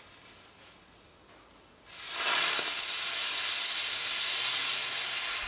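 Ground spinner firework (Pyro Power 'Tornado') catching about two seconds in and then spinning with a loud, steady hiss of sparks.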